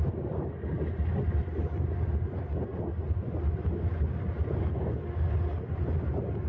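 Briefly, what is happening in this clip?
Diesel locomotive engines running steadily: a deep rumble under a steady droning hum.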